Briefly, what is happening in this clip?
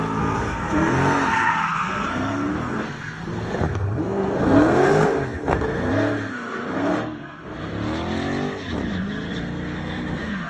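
Muscle car doing donuts: its engine is revved up and down over and over in quick rises and falls, while the rear tyres squeal and screech against the pavement.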